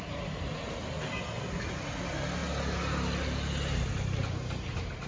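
Low rumble of passing road traffic, swelling about two and a half seconds in and easing off near the end.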